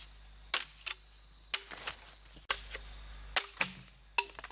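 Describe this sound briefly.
Machete blade shaving and whittling a green bamboo pole to a sharp point.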